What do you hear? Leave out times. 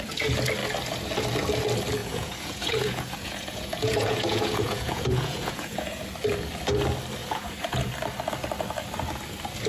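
A tap running into a bowl and down into a bucket of frothy water, splashing as the bowl of rye sourdough starter is rinsed out by hand, with scattered light knocks of the bowl being handled.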